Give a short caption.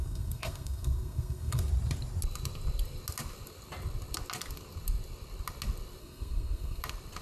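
Logs burning in a wood stove's firebox, burning well: irregular sharp crackles and pops over a low steady rumble of the fire.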